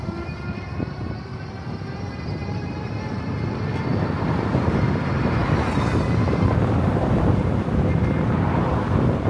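Wind buffeting the microphone of a bike-mounted camera while riding an e-bike, a steady low rushing that grows louder about halfway through.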